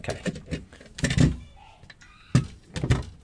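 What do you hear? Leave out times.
A series of metal clicks and knocks as a mortise lock cylinder is handled and taken out of a ball-mount vise.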